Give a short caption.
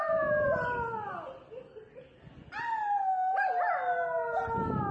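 A puppy howling: about five long drawn-out howls in a row, each sliding down in pitch, with short breaks between them.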